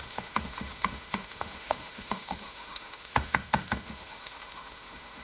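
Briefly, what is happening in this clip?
Eggs sizzling in a hot pan while a metal utensil beats and scrambles them, its edge clicking and scraping against the pan.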